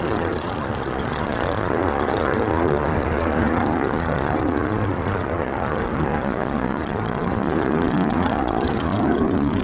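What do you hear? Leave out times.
Dassault Mirage 2000's single M53 jet engine during a low aerobatic display, a loud, continuous jet noise that swells and fades as the fighter manoeuvres.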